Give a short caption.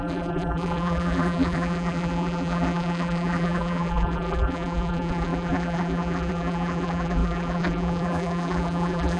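Steady mechanical hum with a constant low tone under even noise.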